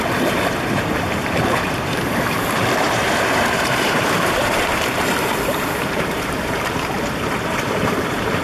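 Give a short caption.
Small ocean waves washing over and around shore rocks, swelling louder a few times, with water splashing as a snorkel diver wades in and swims out on a float tube, kicking his fins.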